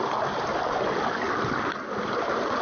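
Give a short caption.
Small woodland stream babbling steadily.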